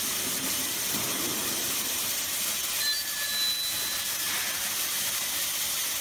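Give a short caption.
Metabo KFM 16-15 F electric edge-milling bevelling machine running under load as it cuts a 3 mm bevel along the edge of a steel plate: a loud, steady, hissing machine noise.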